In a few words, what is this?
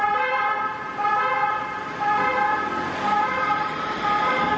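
ambulance siren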